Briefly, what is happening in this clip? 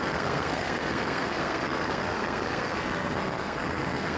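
Steady rush of air and ducted-fan noise on the onboard camera of a Freewing F-35 70 mm electric ducted-fan jet in flight.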